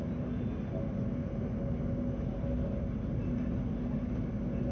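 Steady rumble of a moving passenger train heard from inside the carriage, with a constant low hum running under it.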